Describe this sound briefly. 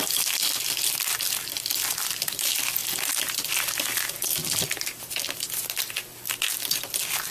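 Blocks of gym chalk crushed and crumbled between the fingers: an irregular run of dry crackling and crunching with sharp snaps, pausing briefly now and then.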